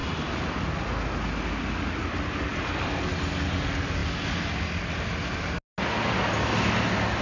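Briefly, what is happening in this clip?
Steady road traffic and vehicle engine noise, with a low engine hum under the rush of the road.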